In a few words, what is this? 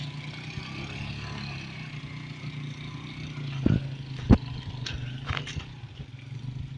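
motorcycle engine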